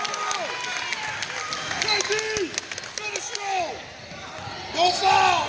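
Basketball sneakers squeaking on a hardwood gym floor during play: a series of short squeaks that grow louder and more frequent toward the end, over background voices in the gym.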